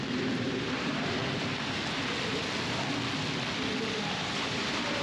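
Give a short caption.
Steady rain hissing on wet street pavement.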